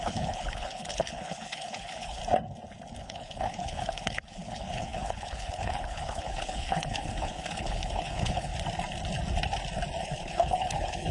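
Underwater ambience recorded by a camera below the surface: a steady rush of water with many small clicks and crackles. The level drops briefly about two and a half seconds in, then returns abruptly.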